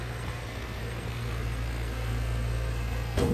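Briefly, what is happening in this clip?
Heavy diesel engines of earth-moving machinery running steadily under load.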